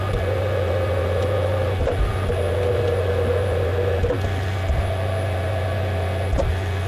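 CNC milling machine's axis motors driving a 3D touch probe through an automatic hole-centre probing cycle: a steady motor whine over a low hum, with a sharp click about every two seconds.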